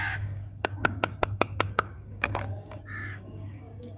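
A loud, harsh bird call right at the start, followed by a quick run of about six sharp clicks from handled plastic candy wrapping, with one more click half a second later. A softer short call comes a little after three seconds in.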